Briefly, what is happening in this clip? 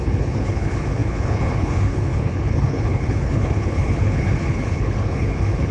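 A Class 180 Adelante diesel-hydraulic multiple unit.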